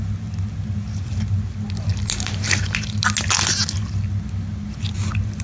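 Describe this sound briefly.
Clear glitter-flake slime squished and worked by hand, giving scattered irregular wet clicks and crackles over a steady low hum.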